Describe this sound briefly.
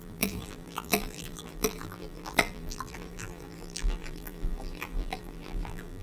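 Close-miked chewing of a creamy seafood and Alfredo sauce mouthful.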